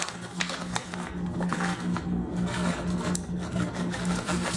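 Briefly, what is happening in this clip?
Packet of dry onion soup mix crinkling as it is handled, tipped and shaken out, the mix pouring into a bowl of ground beef.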